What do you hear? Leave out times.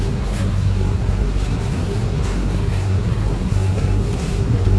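Pencil scratching on paper in short, irregular sketching strokes, over a steady low hum.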